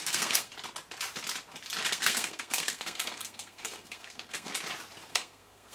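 Plastic candy bag of licorice crinkling and rustling in a dense, irregular crackle as it is pulled open and handled, busiest about one and a half to two and a half seconds in.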